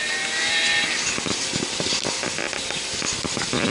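Recorded cow mooing played through a small speaker built into a model railroad layout's barn scene, one call lasting about the first second. Sharp clicks and taps are heard throughout.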